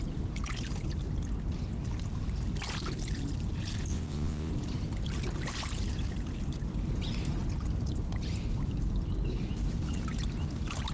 Greenwich, UK - Pigeons Nesting by the Lapping Thames
Recorded with a stereo pair of DPA 4060s and a Marantz PMD661.
London, UK, 24 January, 16:25